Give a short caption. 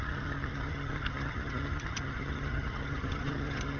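Enduro dirt bike engine running under the rider on a trail, its note rising and falling with the throttle, with knocks and rattles from the bike bouncing over rough, rocky ground.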